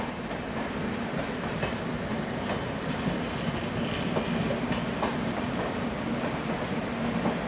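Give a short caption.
Humsafar-liveried AC passenger coaches of a departing train rolling past, the wheels clicking over rail joints and points over a steady rumble.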